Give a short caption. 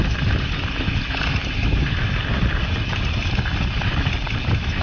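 Continuous wind buffeting on the microphone of a mountain bike descending a mountain trail, with the bike's rattling and tyre noise underneath.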